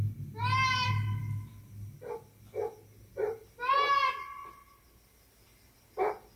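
An animal calling: two long, high, slightly falling calls about three seconds apart, with several short calls between and after them.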